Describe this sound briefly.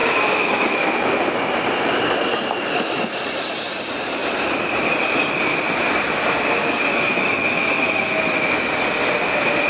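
Metro-North electric commuter train passing through the station at speed.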